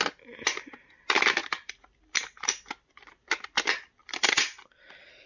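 Sharp clicks and snaps of hard plastic as an Ex-Aid Ride Watch toy is pressed and locked into a plastic Ride Watch holder. There are about ten short clicks in irregular succession, with a faint scrape near the end.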